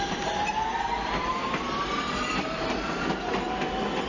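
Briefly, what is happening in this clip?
R160 subway train pulling out of the station. Its traction motors give a whine that rises in pitch as it speeds up. Wheels click over the rail joints, more and more often as it gathers speed.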